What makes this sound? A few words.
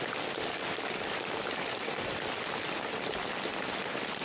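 rain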